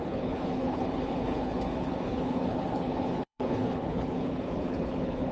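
Steady machine hum from a TIG (argon arc) welding setup, cut off for a split second a little past halfway. Near the end a sudden hiss with a high steady whine starts as the TIG arc is struck.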